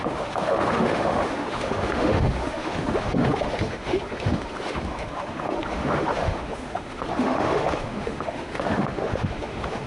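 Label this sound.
kayak paddle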